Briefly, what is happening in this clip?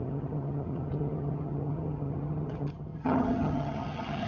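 Steady low drone of an airliner cabin.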